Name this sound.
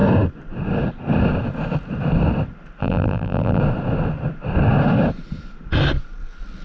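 wind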